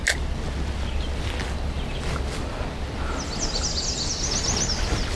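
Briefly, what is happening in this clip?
Handling of a spinning rod and reel in a kayak: a few small clicks and knocks.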